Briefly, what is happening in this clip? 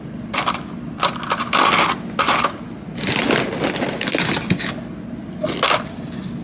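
Small hard pretzels being taken by hand from a bag and dropped onto a plate on a food scale.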